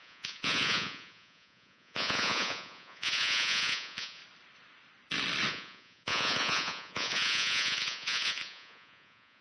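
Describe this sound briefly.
Judgement Day 24-shot consumer fireworks cake firing.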